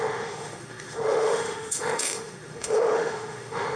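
Heavy, laboured breathing, one noisy breath about every second and a half, from someone winded by a physical struggle, with a few sharp clicks in between.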